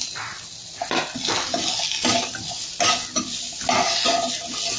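Carrot and potato sticks sizzling in a hot stainless steel frying pan while a steel spoon stirs and scrapes them, clinking sharply on metal about four times.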